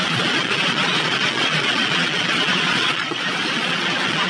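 Steady rushing background noise with no pitch in it, growing slightly louder. It breaks off for an instant about three seconds in, as if the audio dropped out.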